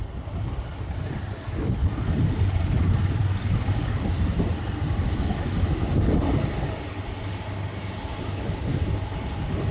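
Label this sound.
wind noise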